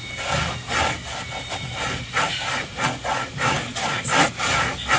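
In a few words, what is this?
painting strokes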